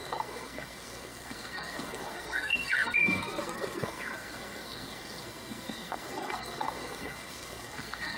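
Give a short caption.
Canoe paddles dipping and pulling through calm lake water in soft, uneven swells.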